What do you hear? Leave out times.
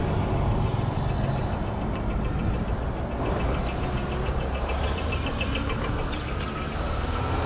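City street traffic: cars and other motor vehicles running past on the road.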